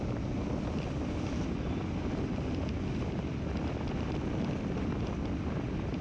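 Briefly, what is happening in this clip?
Steady wind rush on the microphone with road and tyre noise from a car driving at speed along a highway.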